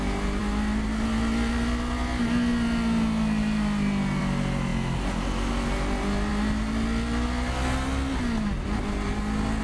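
Yamaha R3's parallel-twin engine running under way, its pitch holding fairly steady with gentle rises and dipping briefly about four-fifths of the way through, as the rider eases off or shifts.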